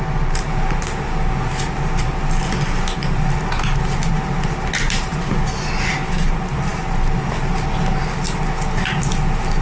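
Scissors cutting through the plastic packing tape on a cardboard shipping box: an irregular string of sharp snips and crackles over a steady low hum.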